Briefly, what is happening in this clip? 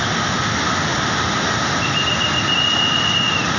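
Swat River in flood, a fast brown torrent rushing past a bridge in a loud, steady roar of water.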